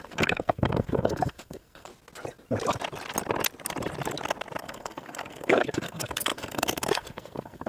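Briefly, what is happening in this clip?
Irregular metal clinks, clicks and knocks as the steering hardware on a sailboat's rudder post is worked and pried loose by hand.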